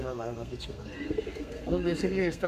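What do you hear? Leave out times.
Domestic pigeons cooing, a low, wavering call repeated several times with short pauses.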